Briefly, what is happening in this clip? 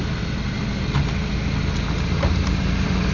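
Kia Sportage SUV engine idling steadily.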